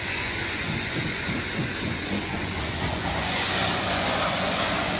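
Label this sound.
pressure washer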